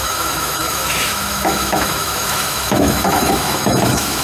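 Yufka gözleme frying over high heat in a greased nonstick pan, sizzling steadily. A wooden spatula scrapes and knocks against the pan a few times, mostly in the second half, as the gözleme is shifted around the pan.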